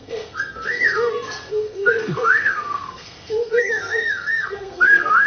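Whistling in four short phrases. Each phrase jumps up to a high note and slides back down, and the last two waver in quick trills.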